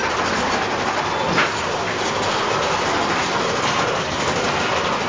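Mine-train roller coaster cars rattling and clattering steadily along the track, with one sharp clack about one and a half seconds in.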